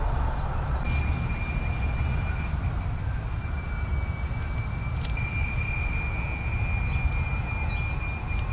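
Outdoor night ambience picked up by a trail camera's microphone: a steady low rumble with a thin continuous high tone, a couple of short rising chirps near the end, and sharp clicks where the clips are joined.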